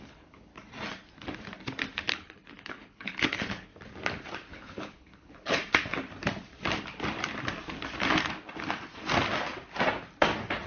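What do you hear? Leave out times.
Cardboard Adidas shoebox being handled: rustling and scraping in irregular bursts, with a few sharper knocks as the box is moved and set down.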